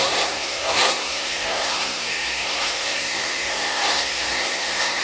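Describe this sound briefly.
Electric dog-grooming clippers fitted with a #7 skip-tooth blade, running steadily while cutting through damp fur, with scattered short clicks.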